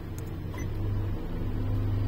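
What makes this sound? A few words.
car interior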